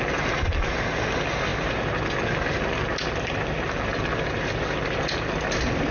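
A pan of vegetables simmering on the stove: a steady, quiet bubbling hiss, with a soft low thump about half a second in and a few faint clicks.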